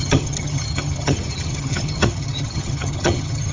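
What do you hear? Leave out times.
Pedal-powered rail bike rolling along steel rails: its wheels rumble on the track.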